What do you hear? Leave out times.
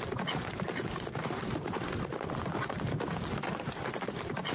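A sequence of animal sounds.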